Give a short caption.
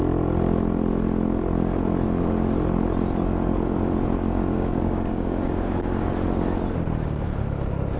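Yamaha Aerox 155 scooter's single-cylinder engine under way.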